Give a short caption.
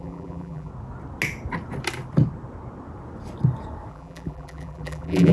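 Hands handling a Model A Ford horn's field-coil assembly and its wire: scattered small clicks and taps.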